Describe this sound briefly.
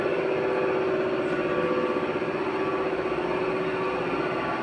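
Air compressor running steadily as it fills, together with the automatic mask-making machine, a continuous drone with several held tones.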